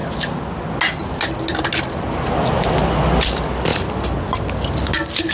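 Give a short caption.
Irregular sharp clicks and clatters of broken plastic VHS cassette pieces being moved about on concrete.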